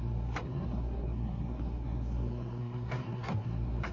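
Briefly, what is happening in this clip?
Morooka MST600 crawler forwarder's diesel engine running steadily while its hydraulic grapple crane loads logs. Scattered sharp wooden knocks and thuds sound as logs bump and settle onto the bed.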